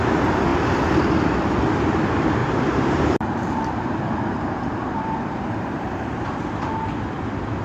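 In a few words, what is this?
traffic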